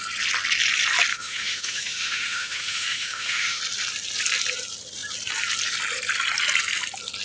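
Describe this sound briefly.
Water pouring from a garden hose onto dry soil, a faint steady splashing trickle.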